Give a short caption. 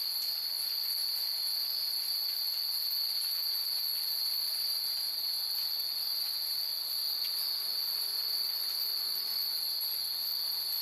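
A continuous high-pitched insect trill in the night, unbroken and unchanging, with a few faint tinkles of hanging wind chimes.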